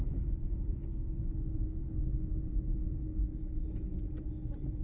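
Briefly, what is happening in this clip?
Car driving on a wet road, heard from inside the cabin: a steady low rumble of engine and tyres, with an engine hum that rises and falls slightly and scattered light ticks.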